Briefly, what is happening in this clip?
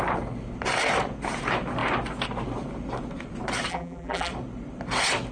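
Freshly sharpened stiletto switchblade slicing through a hand-held sheet of paper: a series of short papery swishes and rustles.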